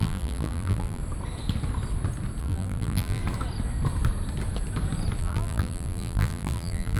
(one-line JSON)
{"title": "臺灣大學, Da'an District, Taipei City - At the University Stadium", "date": "2015-07-02 19:40:00", "description": "At the University Stadium", "latitude": "25.02", "longitude": "121.54", "altitude": "17", "timezone": "Asia/Taipei"}